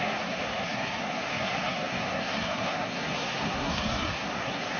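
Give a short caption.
New Holland CR 8080 combine harvester running while cutting soybeans: a steady drone of engine and threshing machinery.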